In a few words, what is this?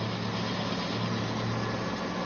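lathe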